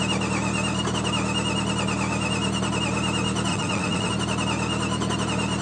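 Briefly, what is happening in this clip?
Jeep engine running steadily during a tow-strap recovery in mud.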